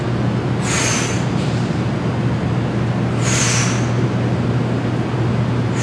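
A woman exhaling sharply in rhythm with trap bar deadlift reps: three hissing breaths about two and a half seconds apart, over a steady low hum.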